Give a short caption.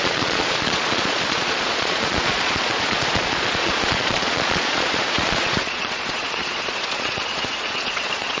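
Heavy rain falling steadily on a tent, a dense patter of drops.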